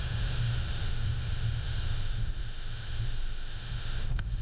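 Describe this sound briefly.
A car driving on an open road: a steady, loud low rumble of engine and tyres with noise of air rushing past.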